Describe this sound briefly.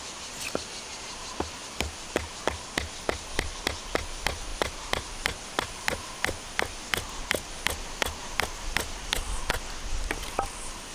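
A knife being batoned through firewood with a wooden stick.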